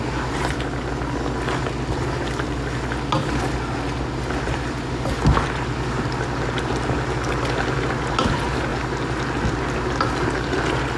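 Beef and broccoli simmering in sauce in an aluminium pot, a steady low hiss, with a few light knocks as a wooden spoon stirs and strikes the pot.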